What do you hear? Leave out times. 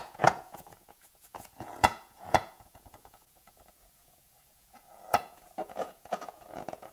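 Hands squeezing and rubbing a long latex balloon: irregular short rubbery squeaks and sharp taps.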